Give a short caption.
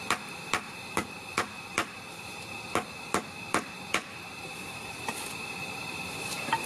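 A hatchet knocking a wooden leg into a hole augered in a half-round dried black cherry log, driving the tenon tight into its mortise.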